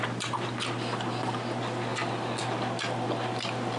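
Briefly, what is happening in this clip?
Close-up chewing and biting of Mexican street corn, with many sharp, irregular wet mouth clicks.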